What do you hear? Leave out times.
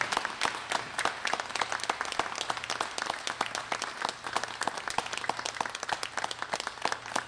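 Applause from a small group of about fifteen people, the separate hand claps standing out.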